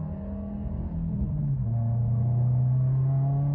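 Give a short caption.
Subaru WRX STI's turbocharged flat-four heard from inside the cabin through a Tomei titanium cat-back exhaust, driving through the gears.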